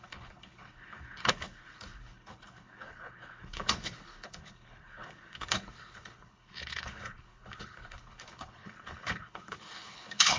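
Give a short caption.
Linesman's pliers twisting the stripped ends of white neutral wires together: scattered clicks and wire rustling.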